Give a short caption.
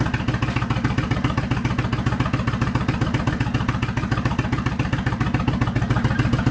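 Cold start of a 2004 Kawasaki Vulcan 1500's V-twin with the choke pulled out.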